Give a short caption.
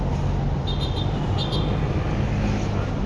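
Steady engine and road noise of a pickup truck under way, heard from its open bed with the tailgate down, with a low hum and a few light clicks.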